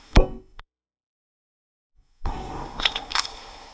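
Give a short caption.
Handgun fired.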